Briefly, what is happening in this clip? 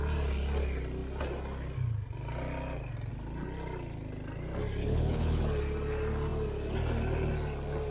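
All-wheel-drive off-road motorcycle engine running at low speed, its revs rising and falling as it pulls through boggy ground.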